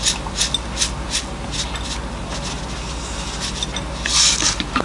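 Sesame seed grinder bottle being twisted and shaken over a plate of gimbap: a run of small crisp clicks, then a brief louder rasp of seeds about four and a half seconds in.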